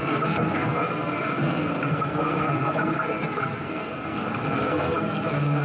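Off-road 4x4 crawling over rocky ground: its engine and drivetrain run steadily, with scattered crackles of the tires working over rocks.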